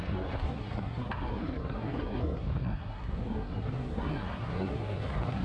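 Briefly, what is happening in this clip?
Loud, steady wind noise from air rushing over a skydiver's camera microphone in freefall, buffeting heavily in the lows with small surges throughout.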